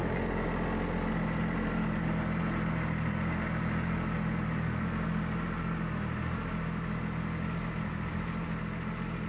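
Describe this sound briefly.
Branson 2400 compact tractor's three-cylinder diesel engine running steadily while pulling a middle buster through garden soil, growing steadily fainter as the tractor moves away.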